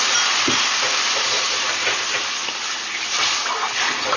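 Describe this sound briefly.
Warm water poured into a hot pan of semolina browned in ghee and oil, hissing and sizzling loudly.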